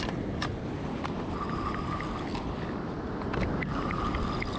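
Spinning fishing reel whirring in two short spells, each about a second long, with scattered clicks and knocks of the rod and reel being handled, as a fish is hooked. Underneath is a steady wash of surf and wind.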